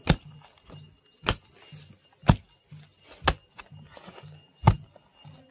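A wooden-handled hand hoe chopping into soil to dig up ginger: five sharp strikes, about one a second.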